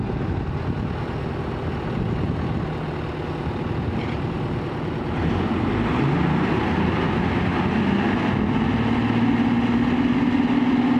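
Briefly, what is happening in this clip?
Ten-wheel dump truck's diesel engine running while its hydraulic hoist tips the loaded bed.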